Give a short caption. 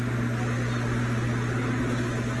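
Steady low machine hum with an even hiss.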